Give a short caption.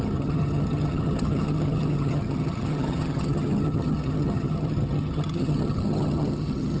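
Wind and road noise picked up by a handlebar-mounted GoPro Hero 2 on a moving bicycle in city traffic.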